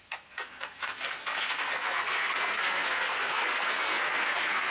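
Audience applause: a few scattered claps that build within about a second and a half into steady, dense clapping.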